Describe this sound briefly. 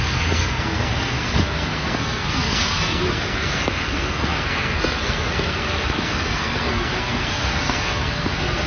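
Outdoor street ambience while walking on a pavement: a steady low rumble with indistinct voices and faint footstep ticks.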